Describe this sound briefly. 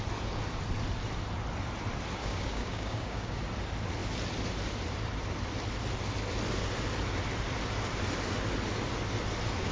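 Waterside ambience of passing cargo ships: wind buffeting the microphone and water washing, over a low steady hum from the ships' engines.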